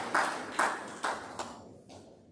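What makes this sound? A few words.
applause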